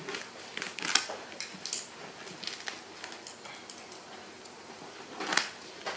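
Scissors cutting and hands tearing at packing tape and plastic wrap on a parcel: scattered crinkling and scraping with a few sharper snips and rips, the loudest about a second in and near the end.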